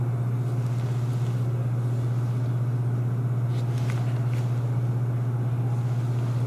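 A steady low hum, with a few faint clicks about four seconds in.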